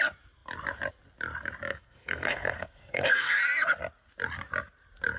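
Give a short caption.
Feral pig squealing while pinned by a hunting dog and held by its back legs.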